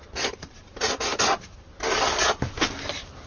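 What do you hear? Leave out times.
Marker pen writing on a cardboard box: a series of short scratching strokes as capital letters are drawn.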